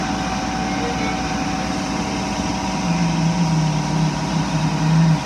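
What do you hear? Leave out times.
Automatic tunnel car wash machinery running, heard from inside a car.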